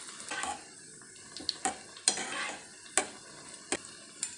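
Bread slices deep-frying in hot oil in a steel pan, a steady sizzle, with several sharp clicks of metal tongs against the pan as the slices are moved.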